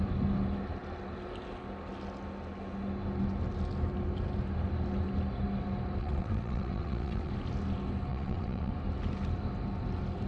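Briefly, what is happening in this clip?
A boat engine running with a steady low hum, with wind rumbling on the microphone.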